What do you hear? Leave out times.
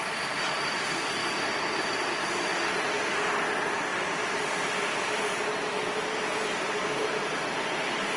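Jet airliner engines running.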